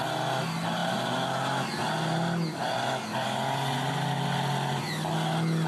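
Pickup truck doing a burnout: the engine is held at high revs while the rear tyres spin and squeal on the pavement. The engine note and the tyre noise dip briefly every second or so.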